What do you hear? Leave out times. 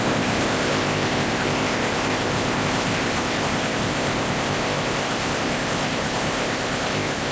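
Swollen river rushing through rapids: a loud, steady rush of churning whitewater with no breaks or changes.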